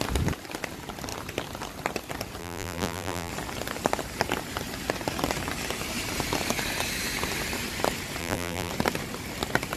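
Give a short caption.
Steady heavy rain, with dense close drops ticking on hard surfaces.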